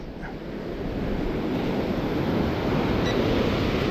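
Surf breaking and washing up a sandy beach: a steady rush of water that builds gradually after the first second.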